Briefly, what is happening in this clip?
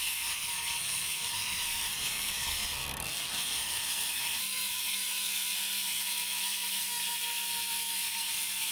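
Tall Order Drone BMX cassette hub freewheeling: the rear wheel spins while the driver stays still, and the pawls ratchet in a steady, fast buzz.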